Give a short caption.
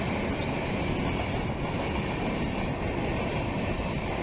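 Indian Railways express coaches rushing past at high speed, a steady roar of wheels on rail.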